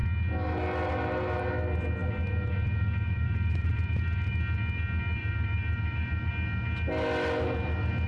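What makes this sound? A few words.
train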